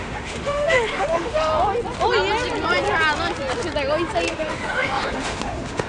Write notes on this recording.
Ridgewood students return home and walk through snow and little puddles of water at Rosemary Park.